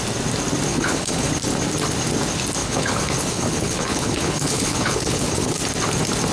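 Small wood fire crackling in a brick fireplace: a low steady rustle with scattered sharp pops, one louder pop about a second in.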